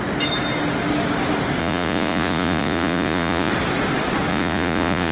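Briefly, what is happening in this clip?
MBTA Green Line light-rail train: a steady rumble with a low, even hum.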